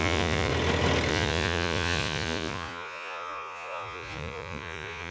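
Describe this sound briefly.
Sonalika DI 745 III tractor's three-cylinder diesel engine running steadily, close by.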